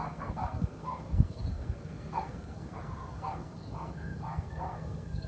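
Dogs barking and howling faintly, short calls coming every half second or so. A low thump about a second in.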